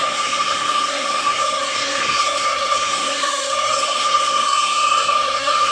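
Running paint-plant machinery: a steady rushing drone with a constant high whine over it.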